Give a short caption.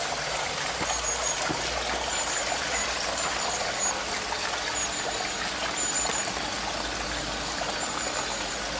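Water trickling steadily through a garden pond's green-wall and plant-lagoon filtration, fed at a low rate by a small pump.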